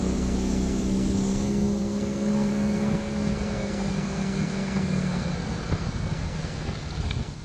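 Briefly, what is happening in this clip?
Boat motor running steadily.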